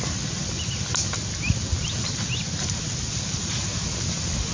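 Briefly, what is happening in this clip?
Open-air ambience beside a wood cooking fire: a steady low rumble with a few scattered sharp clicks.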